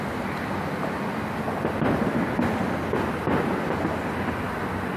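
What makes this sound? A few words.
fireworks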